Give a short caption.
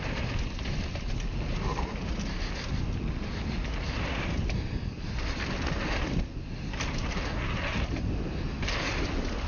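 Mountain bike descending a dirt downhill trail at speed, heard from a camera mounted on the rider: a steady rumble of tyres on dirt and wind on the microphone, broken by frequent knocks and rattles as the bike goes over bumps.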